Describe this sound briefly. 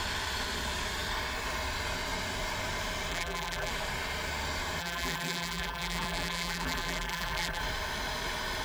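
Oxy-acetylene brazing torch flame hissing steadily while heating a copper refrigerant line joint on a replacement AC compressor.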